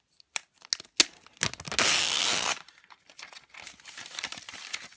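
Clear plastic shrink wrap being torn and peeled off a cardboard watch box. A few sharp crackles come first, then a loud tearing rip lasting under a second, about two seconds in, then softer crinkling as the plastic is pulled away.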